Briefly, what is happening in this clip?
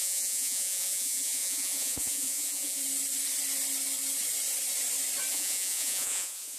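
Oxy-fuel cutting torch on a CNC table hissing steadily.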